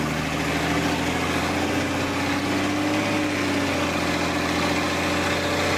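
6x6 army truck's diesel engine running hard under acceleration, heard from inside the open cab. Its pitch climbs slowly, dips slightly about three and a half seconds in, then holds steady.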